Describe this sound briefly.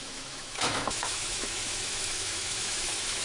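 Kitchen work noise: a steady hiss.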